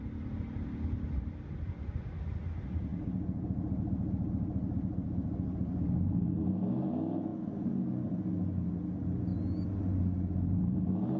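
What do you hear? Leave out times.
Ford Raptor 6.2L V8 engine running steadily.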